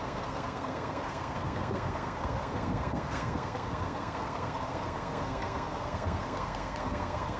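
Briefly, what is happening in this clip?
Volvo wheeled excavator's diesel engine running steadily, with a hydraulic whine as the boom and bucket work. A few dull knocks and scrapes come from the bucket levelling soil.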